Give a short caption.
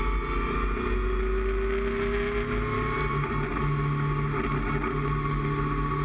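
Datsun 260Z race car's 2.6-litre straight-six engine pulling hard under full throttle, heard from inside the cabin.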